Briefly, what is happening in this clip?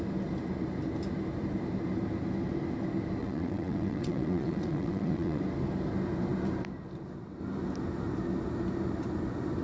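Cabin noise of a Boeing 747-400 taxiing, heard from a window seat over the wing.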